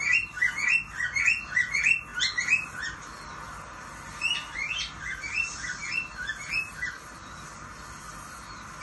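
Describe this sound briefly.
Cockatiel chirping.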